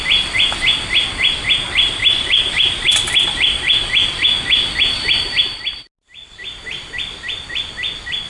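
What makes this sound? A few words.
animal chirping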